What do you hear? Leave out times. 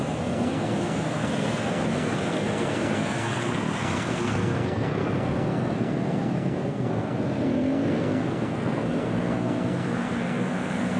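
Side-by-side UTV engine revving hard through a mud bog pit, its pitch rising and falling with the throttle over a steady hiss of churning mud and water.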